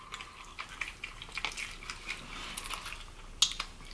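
Close-miked eating sounds: fried chicken and fries being chewed, with many small, quiet clicks and crackles and one sharper click about three and a half seconds in.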